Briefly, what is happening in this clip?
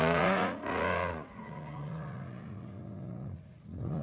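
A Ford Mustang's engine revving hard, rising and falling again and again, as the car slides around in a donut.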